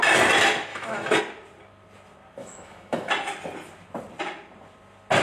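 A cooking pot clattering as it is lifted off a gas hob and handled. There is a long clatter near the start, a few shorter knocks in the middle, and one more clatter near the end.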